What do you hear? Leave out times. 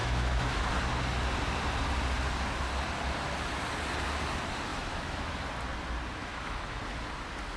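Street traffic noise.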